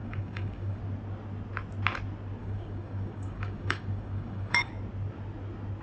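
Small plastic spoon scooping rice from a ceramic bowl and tapping it into a plastic rice-ball mould: a scattering of light clicks and taps, the loudest a short ringing tap about four and a half seconds in.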